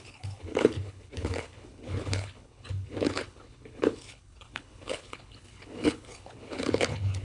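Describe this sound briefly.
Close-miked chewing of powdery carbonated ice: rapid, crisp crunches in runs.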